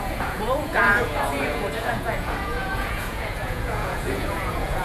Traditional vegetable market, Binaural recordings, ( Sound and Taiwan - Taiwan SoundMap project / SoundMap20121115-28 )